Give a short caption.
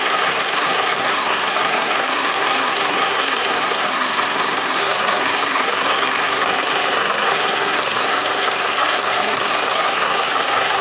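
Rat rod's Cummins diesel engine idling steadily.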